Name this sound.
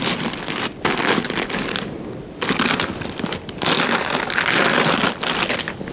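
fabric rustling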